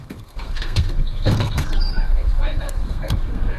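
Scattered light clicks and knocks of metal parts being handled as an electromagnetic motor brake is seated on a mobility scooter's motor and its screws are lined up with the mounting holes, over a low rumble that starts about half a second in.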